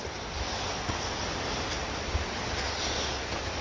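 Footsteps on stone trail steps and light rustling from the moving camera, over a steady faint outdoor hiss, with a few soft low thuds and a small click about two seconds in.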